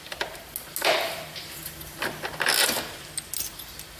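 Small metal tools and parts clinking and rattling as they are handled: a few short clicks and two brief jangling rattles, about a second in and near three seconds.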